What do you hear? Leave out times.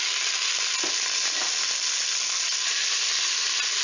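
Beef meatballs frying in hot oil in the preheated bowl of a Cookeo multicooker on its browning setting: a loud, steady sizzle that starts suddenly as they go in.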